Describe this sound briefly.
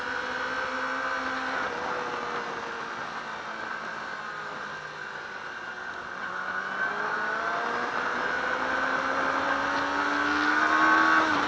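Yamaha R6 inline-four sport-bike engine heard onboard through a lap section.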